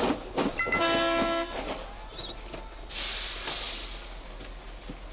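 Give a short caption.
Heavy semi-truck engine and tyres rumbling as the truck and its trailer pass very close.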